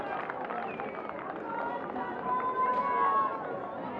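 Several voices shouting and calling out at a rugby match, with one long drawn-out call about two and a half seconds in.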